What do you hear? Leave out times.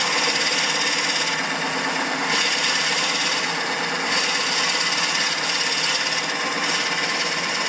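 A 1-3/8 inch Forstner bit boring into a spinning cherry blank on a wood lathe: a steady, grinding cut.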